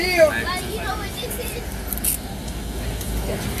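Steady low rumble of a moving bus heard from inside its cabin, loud enough to compete with talk; a voice speaks briefly near the start.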